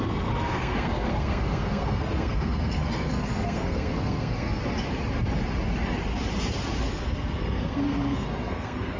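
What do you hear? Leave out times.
Street traffic noise.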